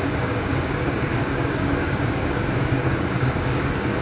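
Steady room tone: a low, even hum with hiss and no distinct events.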